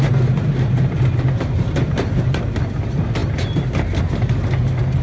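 Miniature ride-on train rolling along its track, heard from aboard an open car: a steady low rumble with irregular clicks and clacks from the wheels on the rails.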